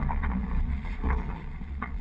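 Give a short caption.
Wind and water noise on a J80 sailboat under way: a steady low rumble on the microphone and water rushing along the hull.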